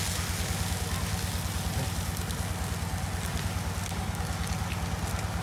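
Meat grilling on a wire grate over a charcoal fire: a steady sizzle and crackle with scattered small pops, over a steady low hum.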